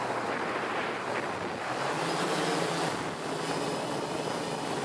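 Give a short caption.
Hexacopter drone's electric motors and propellers whining from on board, the pitch shifting up and down as the motors speed up and slow down while it flies and comes in to land.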